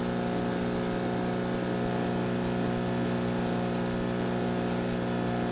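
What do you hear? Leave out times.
Steady low hum with several overtones, under a faint, irregular patter of soft clicks.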